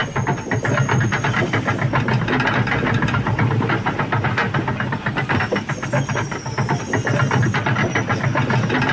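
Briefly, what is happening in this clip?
Steam locomotive puffing.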